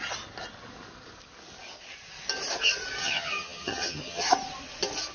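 A metal spatula stirs and scrapes prawn bhuna around a metal karai while the curry sizzles as it fries down. The scraping eases off for a moment and picks up again from about two and a half seconds in.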